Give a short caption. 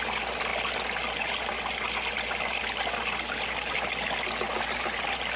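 Water running steadily down a six-inch recirculating cleanup sluice, splashing and trickling over its ribbed matting.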